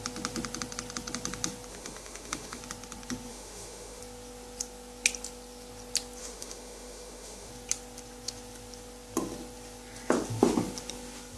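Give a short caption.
Olives clicking against each other and against a plastic bowl as a cat paws at them.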